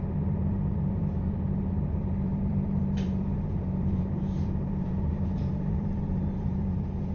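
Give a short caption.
Cabin sound of a MAZ-103T trolleybus on the move: a steady electrical hum from the traction drive over road and tyre noise.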